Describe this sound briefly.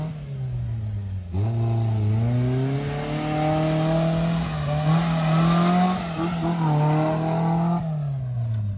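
Off-road 4x4 pickup's engine revving hard as it climbs dirt mounds.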